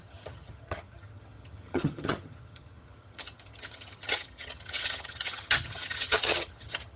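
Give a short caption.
Cardboard trading-card box and pack being handled and opened by hand: rubbing and rustling of cardboard and wrapper, with tearing and scattered clicks.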